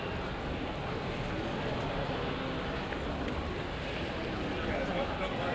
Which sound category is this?
Soundscapes > Urban